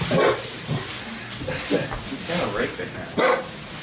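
A small curly-coated dog barking a few times at the Elmo costume head on the floor, with short separate barks, the loudest near the end.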